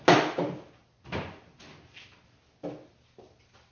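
Plastic picnic cooler, used as a mash tun, set down on a plywood shelf of a wooden brew stand: a loud knock about a quarter second in, a second thump about a second in, then a few lighter knocks.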